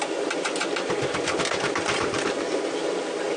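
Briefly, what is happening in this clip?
A steady mechanical-sounding hum runs under scattered clicks, knocks and low thumps as a person crawls and shifts on the floor around a wooden table.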